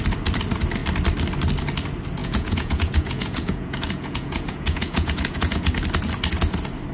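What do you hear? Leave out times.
Rapid, continuous typing on a mechanical keyboard fitted with Outemu box blue switches.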